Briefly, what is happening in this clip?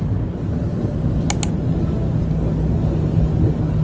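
Steady low rumble of city street ambience, mostly traffic.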